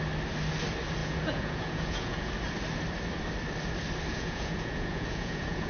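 Steady low hum and rumble with a faint constant high tone, and a few soft crinkles of plastic cling wrap being pulled off a car.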